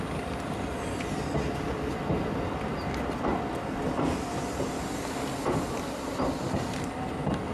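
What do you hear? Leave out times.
N700 series Shinkansen cars rolling slowly across a level crossing.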